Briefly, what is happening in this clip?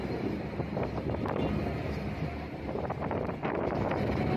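Heavy truck driving on a mountain road, heard from the cab: a steady engine and road rumble with wind on the microphone.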